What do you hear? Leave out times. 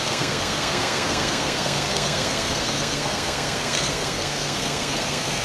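Steady rain hiss, with a low steady hum underneath and a few faint ticks.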